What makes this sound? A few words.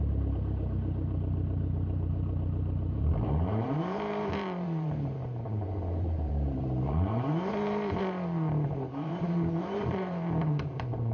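car engine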